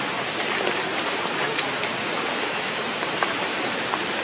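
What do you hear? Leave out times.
Steady hissing outdoor forest ambience.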